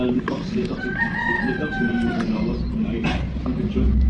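A rooster crowing: one long drawn-out call starting about a second in, dipping slightly in pitch as it ends.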